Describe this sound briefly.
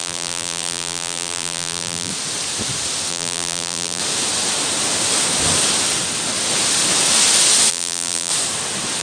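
Heavy ocean surf breaking over shoreline rocks, a continuous wash of churning foam.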